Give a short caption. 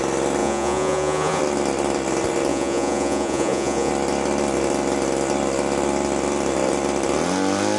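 RCGF Stinger 20cc twin-cylinder boxer two-stroke engine running on a test stand, swinging a 16x8 propeller on its first run, its carburettor needles still at factory settings.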